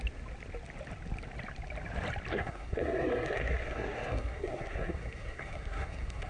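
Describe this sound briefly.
Underwater sound picked up through a chest-mounted GoPro's waterproof housing: a muffled, steady water wash with a low rumble.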